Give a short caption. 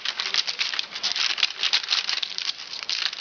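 Hands patting and pressing biscuit dough flat on a lined baking sheet: a quick, irregular patter with crinkling of the sheet's lining.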